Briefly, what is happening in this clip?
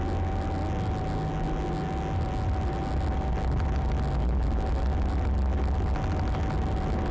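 Car driving at road speed, heard from inside the cabin through a dashcam microphone: loud, steady engine and tyre rumble with a constant high whine over it.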